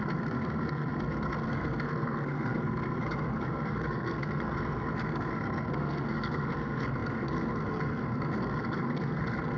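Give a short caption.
Boat engine running at a steady speed, holding an even pitch throughout.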